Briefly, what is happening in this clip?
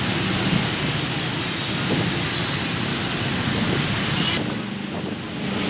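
Dense street traffic of motorbikes and cars, a steady wash of engine and tyre noise.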